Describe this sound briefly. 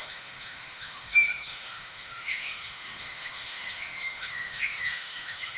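Steady high-pitched insect chirring with scattered short bird chirps.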